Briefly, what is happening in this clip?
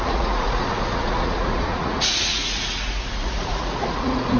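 ScotRail Class 170 Turbostar diesel multiple unit pulling out and running past, its underfloor diesel engines droning.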